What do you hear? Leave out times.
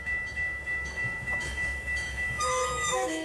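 A Metra commuter train approaches and passes.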